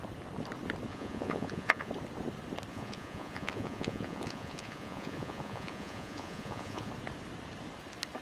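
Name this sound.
wind noise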